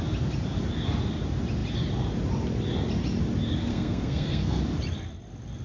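Outdoor garden ambience: birds chirping over and over above a steady low rumble. The sound dips briefly about five seconds in.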